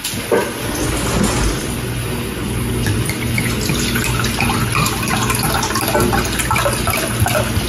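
Red wine being poured from a bottle into a glass measuring cup: a faint trickle of liquid with scattered small ticks.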